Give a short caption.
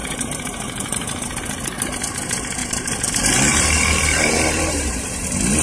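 Johnson 35 hp two-stroke outboard motor running on a small speedboat.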